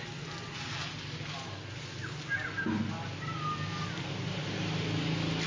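A motor vehicle's engine hum grows steadily louder from about four seconds in, as if approaching. Short bird chirps come in the middle.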